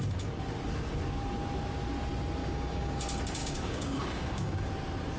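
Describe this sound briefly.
Tram running along street track, heard from on board: a steady low rumble of wheels on the rails with a faint steady whine, broken several times by short bursts of rattling.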